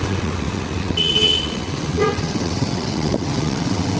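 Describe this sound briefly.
City traffic heard from a moving motorcycle: the bike's engine and wind noise run steadily while other vehicles' horns toot briefly several times.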